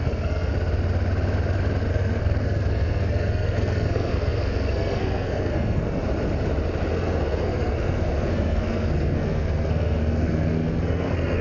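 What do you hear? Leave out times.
Honda CB500X motorcycle at freeway speed: a steady rush of wind over the microphone mixed with the low drone of the parallel-twin engine and the tyres on the road. Late on, the low note shifts up and down a few times.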